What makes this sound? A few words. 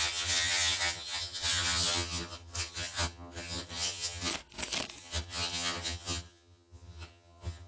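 foil wrapper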